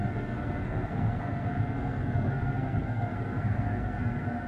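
DB Class 101 three-phase electric locomotive braking, heard from the first coach behind it: steady running noise with several humming tones from its traction drive.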